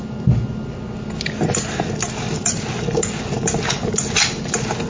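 A metal utensil stirring a thick nut-pâté mixture in a metal mixing bowl, clinking and scraping against the bowl about twice a second from about one and a half seconds in. A single dull thump comes about half a second in.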